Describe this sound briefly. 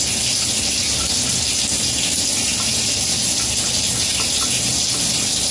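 Steady rushing noise in a small tiled bathroom, with a few faint light ticks scattered through it.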